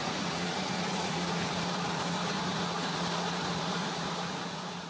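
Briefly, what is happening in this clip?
Woodway treadmill running at 24 mph.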